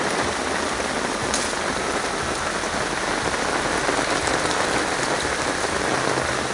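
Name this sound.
rain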